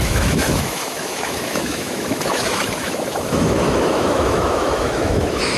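Surf breaking on a beach, a steady wash of waves, with wind buffeting the microphone.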